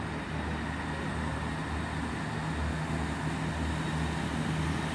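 Class 166 diesel multiple unit pulling out, its diesel engines giving a low, pulsing rumble that slowly grows louder.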